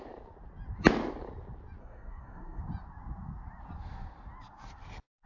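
Two shotgun shots, one right at the start and another about a second later, over the steady calling of a large flock of geese.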